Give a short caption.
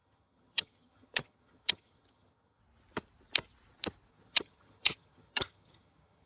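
A small hammerstone striking the edge of a flint biface.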